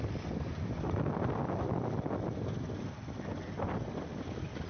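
Wind rushing over the microphone on a moving motorcycle, a loud, steady rush with traffic and road noise beneath it.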